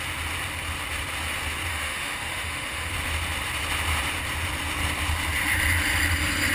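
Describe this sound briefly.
Kawasaki Ninja EX500 parallel-twin running under way, heard from a camera on the bike itself under a steady rush of wind and road noise with a heavy low rumble.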